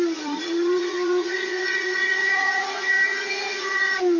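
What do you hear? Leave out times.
Silver Crest heavy-duty blender running with its jar empty: a loud, steady motor whine.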